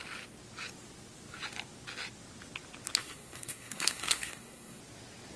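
Hands rolling and handling polymer clay on a tabletop: a scattering of short, faint scrapes and clicks, busiest between about two and a half and four and a half seconds in.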